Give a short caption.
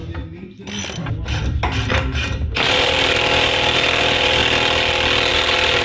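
A few metallic clinks and knocks.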